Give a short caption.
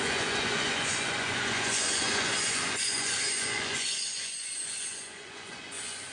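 Florida East Coast Railway intermodal freight train rolling past, its wheels clacking over the rail joints with a steady squeal from the wheels.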